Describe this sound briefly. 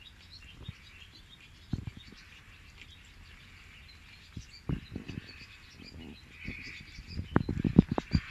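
Small birds chirping in the background.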